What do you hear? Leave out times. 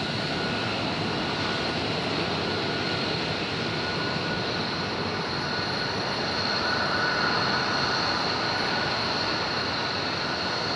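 Fighter jet engines at taxi power, mostly F-16s: a steady rushing whine with thin high tones.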